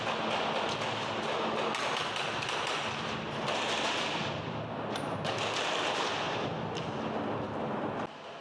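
Airsoft guns firing in an indoor arena: a quick run of sharp snaps about one and a half to two and a half seconds in, with a few scattered shots, over steady rustling noise.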